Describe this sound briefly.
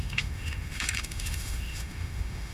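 Irregular light clicks and rustles from an angler handling fishing tackle and a landing net on a grassy riverbank, over a low rumble.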